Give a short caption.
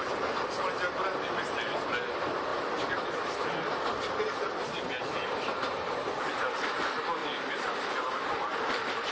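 Kyiv Metro train running at speed, heard from inside the car: steady rolling and running noise.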